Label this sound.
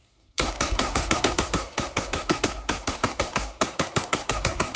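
rifle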